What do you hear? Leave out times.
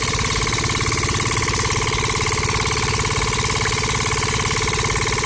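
Miniature diesel-style engine running steadily, belt-driving a small roller press, with an unchanging hum.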